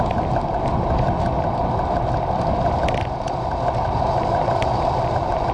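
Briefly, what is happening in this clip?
Wind and road noise from a handlebar-mounted camera on a road bicycle riding a wet road: a steady, loud rush with scattered small clicks and rattles from the road.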